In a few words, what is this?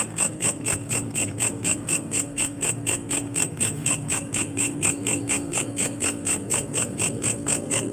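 cricket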